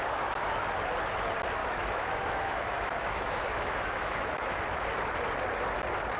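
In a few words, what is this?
audience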